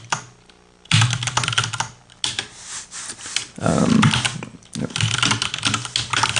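Computer keyboard being typed on: several quick runs of keystrokes separated by short pauses, the longest run near the end.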